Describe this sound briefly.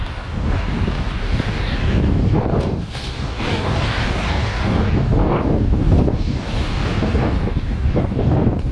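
Wind buffeting the microphone of a body-mounted action camera, with water rushing and splashing as a kiteboard cuts across choppy sea.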